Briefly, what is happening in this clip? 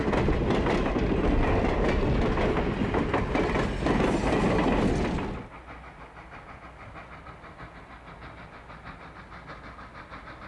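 Reading & Northern 425 steam locomotive's whistle blowing a chord as it passes close by, the pitch bending slightly.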